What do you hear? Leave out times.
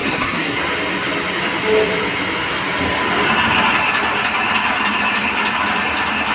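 CNC lathe running with a steady mechanical noise.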